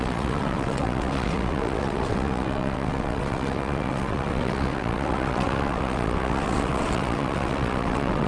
Ambient soundscape from underneath the 'Hielanman's Umbrella' on Monday 2nd May 2021 including traffic noise, footsteps/other sounds from pedestrians, and transport oriented public address notices from Glasgow Central train station. Recorded in stereo using a Tascam DR-40x.
Scotland, United Kingdom, 2 May 2021